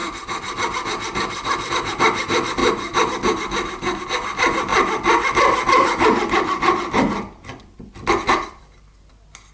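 Wooden-framed coping saw cutting out dovetail waste in wood with quick back-and-forth strokes. It saws steadily for most of the time, then gives two last strokes and stops.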